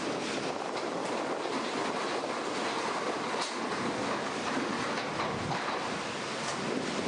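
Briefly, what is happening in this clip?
Cyclone-force wind blowing in a loud, steady rush, buffeting the microphone, with brief sharp clatters now and then.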